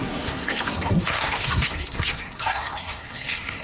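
Water splashing, dripping and trickling as whole raw plucked chickens are handled in a basin of water and lifted out. The splashing is busiest from about a second in and thins out near the end.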